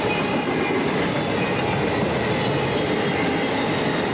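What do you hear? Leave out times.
Double-stack intermodal container cars rolling past at close range: a loud, steady rumble of steel wheels on rail with rhythmic clickety-clack over the rail joints and a few thin steady tones above it.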